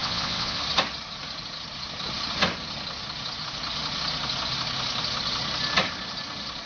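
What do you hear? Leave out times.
Heavy truck's diesel engine idling steadily.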